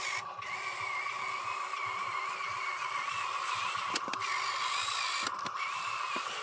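Small electric motor and plastic gearbox of a Huina RC dump truck whining steadily as it drives, the pitch wavering slightly, with a few sharp clicks along the way.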